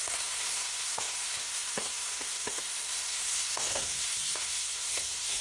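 Grated cauliflower, green pepper, onion and prawns sizzling in olive oil in a nonstick wok while a wooden spoon stirs them, with scattered taps and scrapes of the spoon against the pan.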